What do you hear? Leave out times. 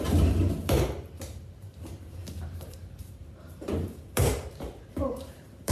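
Basketball dribbled and bounced by hand: irregular sharp thuds, some in quick runs, with short gaps between.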